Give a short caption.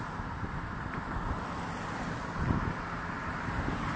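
Road traffic on a multi-lane street: a steady noise of car tyres and engines that swells as cars drive past.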